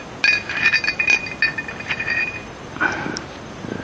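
Steel masonry drill bits clinking against each other and the concrete floor as they are handled and laid out: a few light metallic clinks, each with a short ring, in the first couple of seconds.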